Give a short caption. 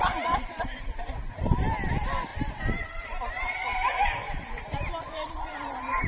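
Distant shouted calls from players on a football pitch, short and rising and falling, overlapping one another, over a rough low rumble of wind on the microphone.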